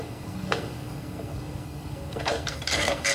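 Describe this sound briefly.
A screwdriver poking and scraping inside a metal shaper gearbox, clinking irregularly against the gears and cast housing as it digs out lumps of solid grease.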